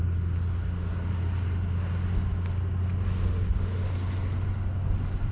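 Steady low machine hum with a few faint ticks and a brief falling creak near the end.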